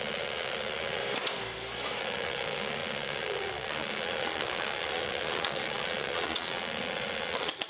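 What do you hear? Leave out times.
Compact track loader's engine running steadily.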